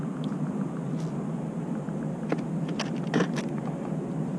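A few light clicks and knocks of fishing gear being handled on a boat deck, over a steady low hum. The loudest knock comes about three and a half seconds in.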